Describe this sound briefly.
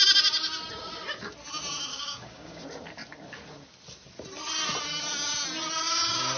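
Bottle-fed Zwartbles lambs bleating at feeding time: repeated long, wavering calls.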